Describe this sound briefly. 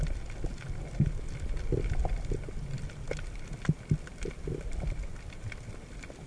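Water noise in a muffled, underwater-sounding rumble, with scattered small clicks and knocks.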